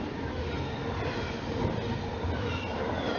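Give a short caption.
A fast BNSF intermodal freight train's double-stack container cars and trailers pass close by at speed: loud, steady rumble and clatter of wheels on the rails, with short high squeals from the wheels and the rush of wind off the cars.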